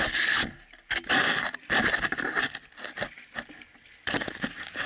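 Uneven bursts of scraping, rattling and spattering noise right on an action camera's microphone, broken by short quiet gaps. The mud-splashed camera is being knocked about or handled.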